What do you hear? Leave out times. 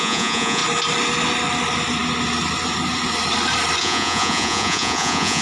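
Excavator diesel engines running steadily, with rock clattering and knocking as a bucketful of stone is dumped into a dump truck's steel bed and the machines work the pile.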